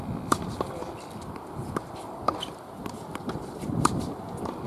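Tennis ball being struck by a racket and bouncing on a hard court during a groundstroke rally: several sharp pops spaced about one to one and a half seconds apart, over a low outdoor rumble.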